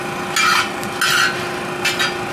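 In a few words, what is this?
stirring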